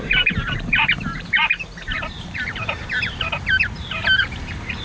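Young coturnix quail calling: a run of short high chirps from several birds, about three a second, stopping about four and a half seconds in.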